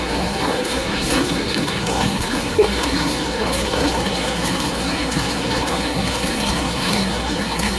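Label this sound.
room tone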